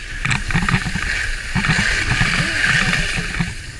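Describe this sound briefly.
Skis scraping and hissing over packed snow on a downhill run, the hiss swelling and fading with each turn, over an uneven low rumble of wind on the microphone.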